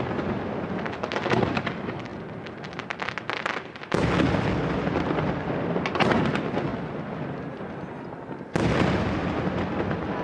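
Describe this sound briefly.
Aerial firework shells bursting in a dense barrage: sharp bangs one after another over a continuous rolling rumble, with several heavier volleys starting suddenly through the stretch.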